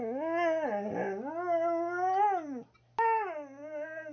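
A husky 'talking' in two long, wavering howls, the first lasting nearly three seconds, the second following a brief pause and a sharp click about three seconds in.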